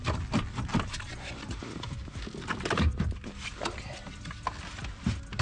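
Plastic clicks and knocks from a 2003 Ford F-150's GEM module and fuse panel as they are wiggled loose and worked down from under the dash. The knocks are irregular, with a louder one about two and a half seconds in and another near the end.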